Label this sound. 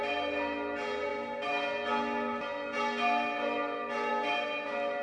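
church bell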